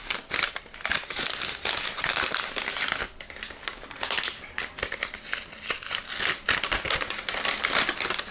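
White paper wrapping crinkling and rustling as it is opened and pulled off a small box by hand, a dense run of crackles that stops about half a second before the end.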